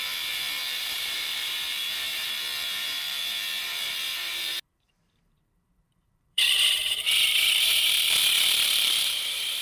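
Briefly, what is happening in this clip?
Ridgid 18V subcompact brushless cut-off saw cutting through a metal angle guide.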